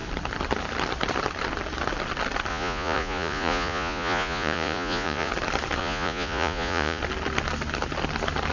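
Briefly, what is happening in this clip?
Steady rain falling, a continuous hiss dense with the patter of individual drops.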